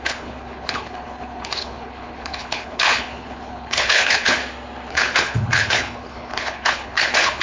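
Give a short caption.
Handling noise from a hard plastic hot glue gun (3M Polygun AE): irregular clicks and taps of the housing in hand, coming in quick clusters.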